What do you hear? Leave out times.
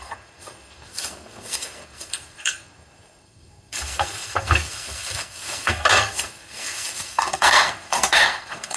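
Kitchenware being handled on a counter: scattered clinks and knocks as a madeleine pan and utensils are moved and set down.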